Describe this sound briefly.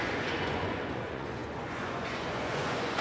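Ice hockey play in an arena: a steady wash of rink noise from skates on the ice, with a few sharp clacks of sticks or puck.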